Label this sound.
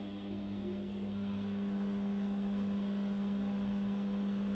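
table saw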